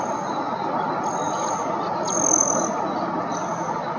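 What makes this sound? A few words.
songbird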